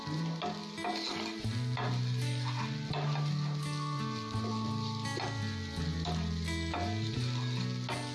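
Crumbled bread frying in ghee in an aluminium pan, sizzling, while a flat spatula stirs it with irregular scrapes and taps against the pan. Low sustained tones shifting in pitch sound underneath.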